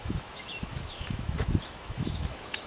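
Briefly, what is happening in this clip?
Hook knife cutting into the bowl of a wooden spoon.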